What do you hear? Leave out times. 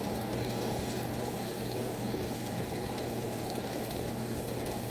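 Miller E2 furnace running, a steady low hum that does not change.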